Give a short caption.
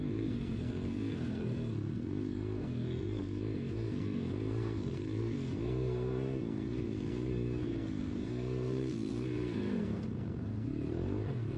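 SSR pit bike's small air-cooled four-stroke single-cylinder engine running under the rider, revving up and falling back again and again as it is ridden around a dirt track.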